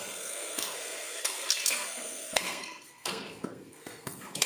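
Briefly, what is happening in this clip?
Automatic bagging machine and bagged metal parts being handled: sharp clinks and knocks of metal plates in plastic bags.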